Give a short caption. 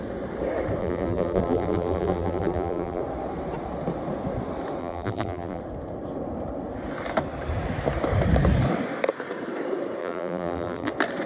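Skateboard wheels rolling over concrete with a steady rumble, broken several times by sharp clacks of the board popping and landing as tricks are done.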